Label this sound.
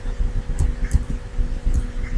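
computer mouse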